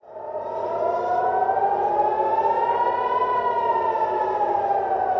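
Air-raid siren wailing, the warning of an air attack: after a brief silence it starts about half a second in, rises slowly in pitch to a peak about three and a half seconds in, then falls, over a low rumble.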